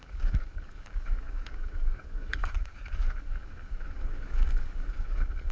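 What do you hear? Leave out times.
Wind rumbling and buffeting on the microphone of a camera on a mountain bike riding fast down a dirt trail, with the bike rattling and knocking over the bumps and a steady high buzz running underneath.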